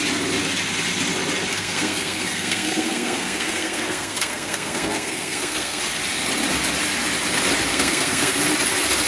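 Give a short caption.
Several Märklin model trains running at once on metal three-rail track, a steady mechanical noise of their motors and wheels.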